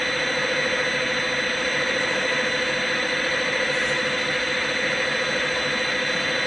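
CNC lathe spindle running with a steady whine and hiss while the turning tool takes a very light pass on the workpiece.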